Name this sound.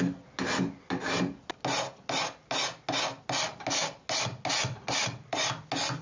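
file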